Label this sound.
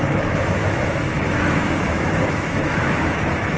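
electric train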